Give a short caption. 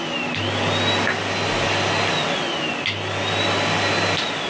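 Numatic Hetty HET160 bagged cylinder vacuum cleaner switched on.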